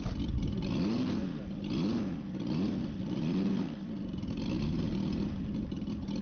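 Engine of a 1/3-scale radio-controlled Mitsubishi A6M Zero model running, its throttle opened and closed about five times in quick succession so the pitch rises and falls with each blip.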